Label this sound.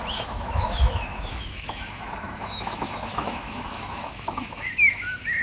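bird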